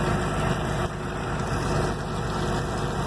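T-bone steaks sizzling steadily in bacon grease in a skillet on an electric hot plate. The thermostat has been bypassed, so the plate stays at full heat and the fry never lets up.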